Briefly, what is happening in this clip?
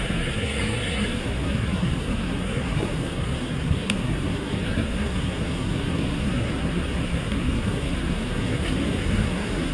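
Floodwater of a swollen river rushing and pouring over a weir.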